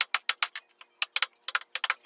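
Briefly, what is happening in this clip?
Steel wood-carving chisel driven into wood by a small hammer: quick runs of light, sharp taps with short pauses between the runs.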